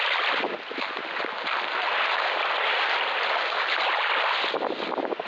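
Gentle sea waves lapping and washing onto a sandy shore: a rushing hiss that swells twice, loudest about three and a half to four and a half seconds in.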